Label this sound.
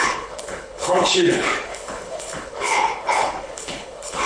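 jump rope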